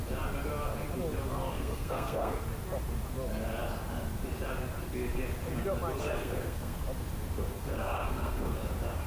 Jacksons Ln, Scarborough, UK - olivers mount road racing 2021 ...
bob smith spring cup ... olympus LS 14 integral mics ... running in sort of sync with the other recordings ... starts with 600cc group B and continues until twins group B practices ... an extended time edited recording ...
22 May 2021, ~10:00